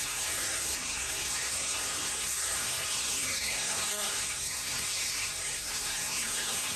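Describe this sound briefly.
Tesla coil arcing with a loud, steady electric buzz that shifts in pitch a few times.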